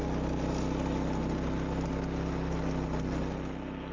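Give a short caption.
Engine of a wing mower (self-propelled levee grass mower) running steadily at working speed.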